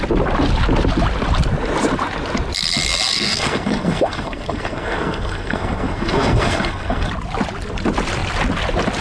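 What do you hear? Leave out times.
Water splashing along a plastic kayak's hull, with wind on the microphone.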